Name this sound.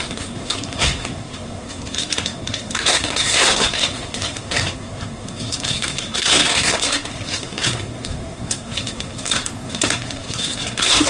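card pack wrapper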